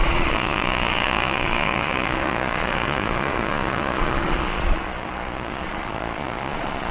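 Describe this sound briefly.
Twin jet engines of a Boeing 767-300 freighter at taxi power: a steady rumble with a held whine, easing off as the aircraft taxis away.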